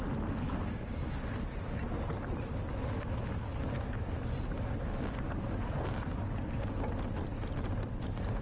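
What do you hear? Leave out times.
Heavy wind buffeting a rider-mounted microphone on a mountain bike at race speed, with scattered knocks and rattles from the bike over rough trail.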